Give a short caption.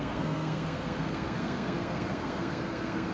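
Front-loader garbage truck's diesel engine running steadily as the truck reverses away down the driveway.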